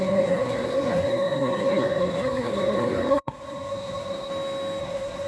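A steady electrical hum with a faint whirring noise under it, cutting out for an instant about three and a half seconds in and going on a little quieter.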